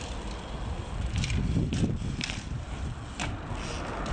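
BMX bike riding: tyres rolling with a low rumble, and several sharp clacks in the middle of the stretch.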